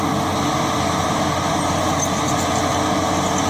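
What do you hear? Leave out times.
John Deere rubber-tired skidder's diesel engine running.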